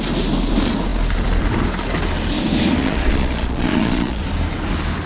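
Wind noise on the microphone over a steady low rumble, rising in several surges, while riding a moving chairlift.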